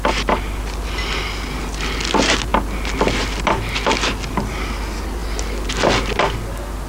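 Stiff-bristled paintbrush dabbed and dragged through thick paint on canvas: short brush strokes in uneven clusters, over a low steady hum.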